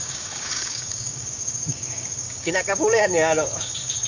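Insects trilling steadily, a high-pitched, finely pulsing buzz, with a voice speaking briefly near the end.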